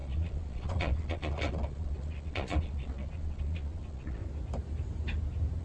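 Gray squirrel making a few soft, irregular clicks over near silence.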